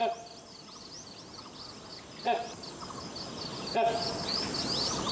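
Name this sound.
hornbill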